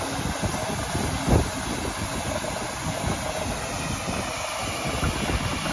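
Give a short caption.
Steam ploughing engine working, a steady hiss of steam that grows louder as the engine is neared.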